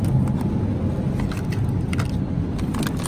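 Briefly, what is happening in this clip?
Plastic food packaging being handled: a scatter of light clicks and crinkles.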